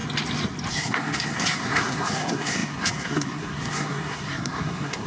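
Indistinct background voices over a steady low hum, with scattered light clicks.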